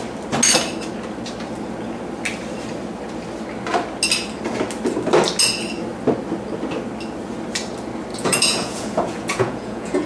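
Eating utensil clinking and scraping against a bowl in a scattered series of short taps while noodles are eaten from it, over a steady low hum.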